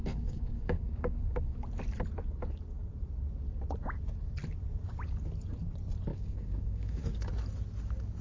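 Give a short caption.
Water bubbling and lapping at a lake's edge: frequent small pops and gurgles over a steady low rumble.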